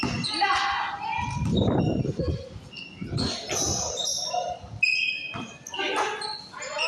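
Basketball game on a concrete court: the ball bouncing, sneakers squeaking in short high chirps, and players calling out to each other.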